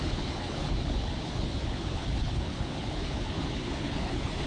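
Steady rush of a large waterfall in flood, a heavy muddy torrent plunging over a cliff into its gorge.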